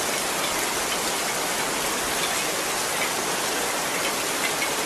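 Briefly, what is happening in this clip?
Heavy rain falling steadily, a dense even hiss of drops.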